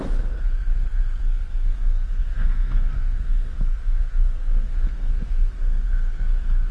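Strong wind buffeting the camera microphone: a deep, uneven rumble with little else above it.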